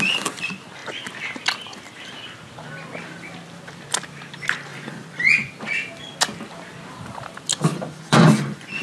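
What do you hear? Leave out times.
Close mouth sounds of a man eating mango slices: wet lip smacks, sucking and sharp little clicks, scattered irregularly.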